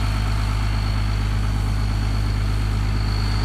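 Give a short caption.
Heavy diesel engine of a construction machine running steadily.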